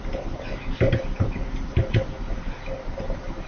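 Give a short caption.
Computer keyboard keys pressed a few at a time: scattered single clicks with pauses between them.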